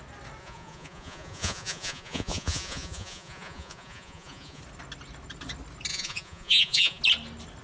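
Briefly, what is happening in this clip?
Budgerigars chirping.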